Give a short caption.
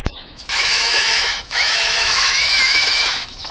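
Plastic crinkling and plastic water bottles clattering as a startled cat leaps off a cloth. After a short break there is a steady outdoor hiss with faint chirping.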